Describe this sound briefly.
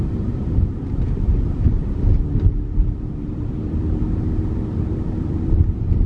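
Steady low road and tyre rumble inside the cabin of a slow-moving Tesla electric car.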